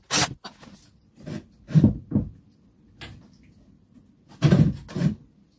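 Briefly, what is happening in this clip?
Irregular knocks, taps and clatter of wooden framing battens and tools being handled.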